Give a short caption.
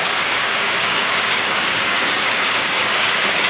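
OO-scale model trains running on the layout: a steady rolling rumble and hiss with clickety-clack from the rail joints.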